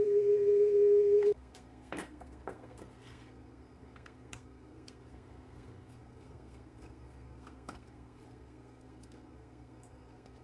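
A single steady test tone played back from a cassette on an MTC portable cassette recorder, its pitch marred by flutter that the owner puts down to a slipping drive belt. The tone cuts off suddenly about a second in, followed by a few sharp mechanical clicks and faint ticking.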